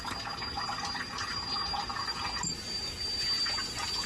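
Chicken in yogurt marinade and tomatoes sizzling and bubbling in hot oil, with scattered small crackles and pops as whole spices are stirred in with a slotted metal spoon.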